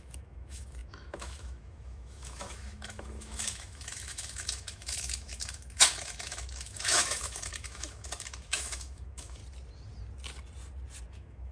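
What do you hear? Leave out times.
Pokémon trading cards being flipped through by hand, card stock sliding and flicking against card in short irregular rustling bursts.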